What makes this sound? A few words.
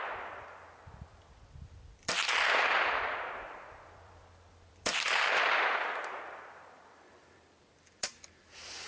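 rifle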